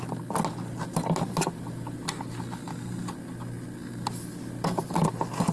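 Light clicks and taps in short clusters, about half a second in, again around a second and a half, and loudest near the end, over a faint steady low hum.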